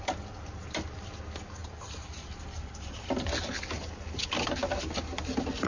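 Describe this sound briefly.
Scattered clicks and knocks of hand tools working against the engine as the serpentine accessory belt is released at its tensioner and pulled off the pulleys. A few single knocks come first.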